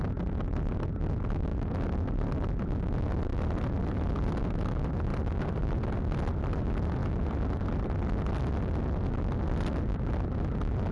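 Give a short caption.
Steady wind rushing over the microphone of a camera moving fast down a road descent, loudest at the low end, with tyre noise on the asphalt under it.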